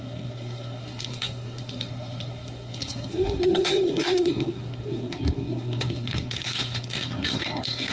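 Plastic shrink wrap on a Blu-ray case being handled and peeled, a quick run of crinkling clicks in the second half. Under it is a steady low hum.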